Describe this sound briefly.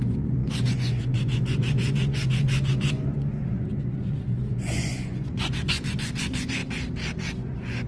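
Nail file rubbing back and forth on a crumpled aluminium foil ball, in quick runs of strokes with short pauses between them. It is filing the rough edges smooth on a Japanese foil ball.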